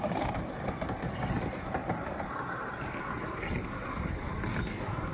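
Ride-on miniature railway train running along the track, heard from one of its passenger cars: a steady rumble of wheels on rails with many small clicks and knocks.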